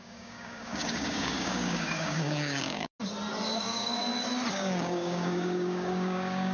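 Rally cars at full throttle on a tarmac stage: one engine swells in and its note falls as the car slows for a bend. After a sudden cut about three seconds in, another car's engine runs hard, its note stepping down once with a gear change.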